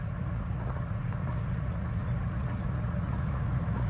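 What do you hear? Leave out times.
1953 Oldsmobile 88's V8 engine running at a low, steady speed as the car rolls slowly toward the listener on its new exhaust, growing steadily louder as it approaches.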